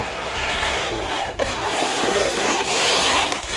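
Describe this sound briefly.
Brushless electric motor of an Arrma Fireteam 1/7 RC truck, a Hobbywing 4082 2000 kV, whining as the truck runs at high speed on a tall 25-tooth pinion.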